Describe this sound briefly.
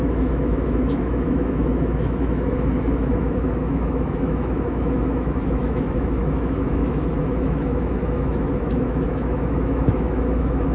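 Steady cabin drone of an Airbus A320 in flight, heard from a window seat: jet engine and airflow noise with a constant low hum running through it.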